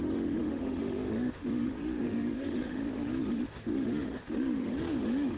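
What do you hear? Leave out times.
GasGas dirt bike engine revving up and down as the rider works the throttle over rough singletrack, with short drops in sound each time the throttle is shut.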